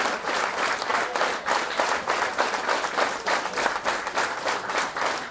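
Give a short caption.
Concert audience applauding.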